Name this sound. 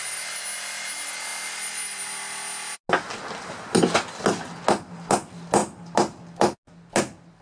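hammer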